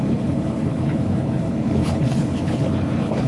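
Steady low background hum in the room, with faint rustling and a soft tap about three seconds in as books are handled at the desk.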